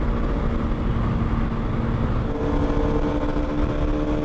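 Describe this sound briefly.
Motorcycle engine running at a steady cruising speed, with wind noise over the helmet microphone.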